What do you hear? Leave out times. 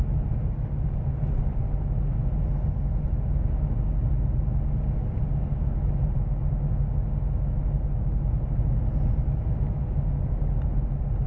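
Steady low rumble of a Scania truck's diesel engine and its tyres on the wet road, heard from inside the cab.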